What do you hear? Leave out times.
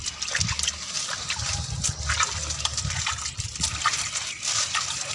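Water scooped from a plastic basin and splashed and trickled by hand onto soil, with irregular splashes and drips.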